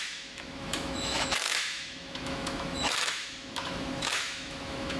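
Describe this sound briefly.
Cordless drill/driver running countersunk bolts into an aluminium adapter plate.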